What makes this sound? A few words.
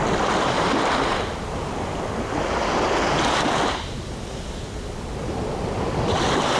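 waves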